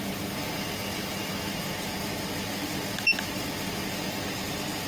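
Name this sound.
OBD2 scanner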